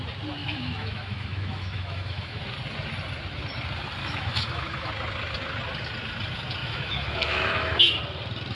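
Street noise: a steady low engine hum from passing traffic, with bystanders' voices and one brief sharp noise about eight seconds in.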